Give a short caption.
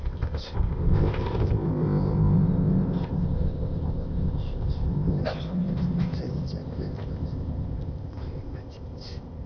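Continuous rumble of a vehicle driving through city traffic, heard from inside, with a faint steady whine over it.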